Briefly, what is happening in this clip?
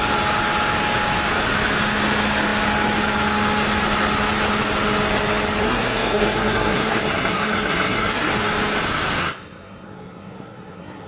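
MSG-laser hybrid welding by a robot: the arc hisses and crackles steadily over a constant hum.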